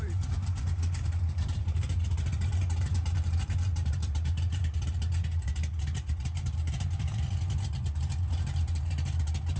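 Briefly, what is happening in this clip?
Car engine running with a deep, steady exhaust rumble.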